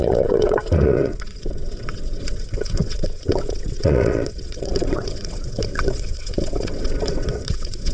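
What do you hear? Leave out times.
Underwater noise picked up by a diver's camera: water swishing and gurgling against the housing.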